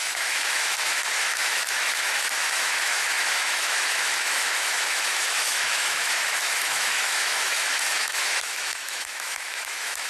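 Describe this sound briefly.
A large audience applauding steadily.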